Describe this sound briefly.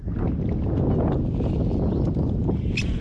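Wind buffeting the microphone in uneven gusts.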